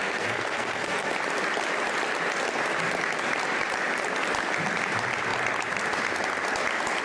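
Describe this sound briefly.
Audience applauding, a dense, steady clapping that fills the whole stretch.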